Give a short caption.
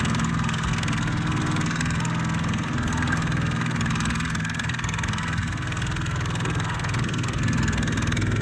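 ZT120 two-wheel walking tractor's single-cylinder diesel engine chugging steadily while it hauls a loaded trailer through mud.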